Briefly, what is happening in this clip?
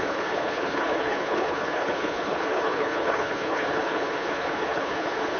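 Tractor engine running steadily under way at road speed, heard close to its upright exhaust stack, with an even, unchanging note.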